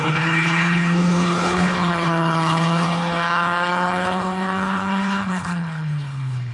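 Rally Fiat Seicento's four-cylinder engine running hard at high revs as the car drives away through a hairpin. The note holds steady, then falls in pitch near the end and cuts off suddenly.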